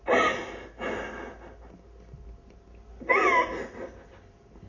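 High-pitched whimpering cries with gasping breath, three in a row. Each rises and falls in pitch, the first and last loudest.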